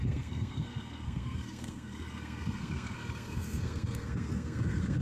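Wind buffeting the phone's microphone: an uneven low rumble that gusts and eases throughout.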